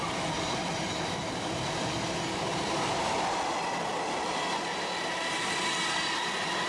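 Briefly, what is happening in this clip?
A long freight train rolling past at speed, its wagon wheels clacking over rail joints, with a steady high squeal from the wheels on the rails.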